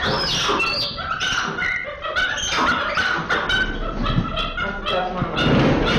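Monkeys calling: a rapid string of short, high-pitched yelping cries, several at different pitches overlapping.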